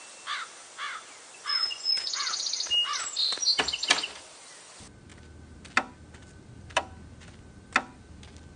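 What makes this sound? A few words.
clock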